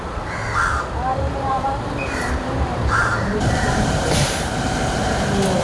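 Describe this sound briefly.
Indistinct chatter of several voices over steady background noise in a busy building, broken by a few short, sharp calls.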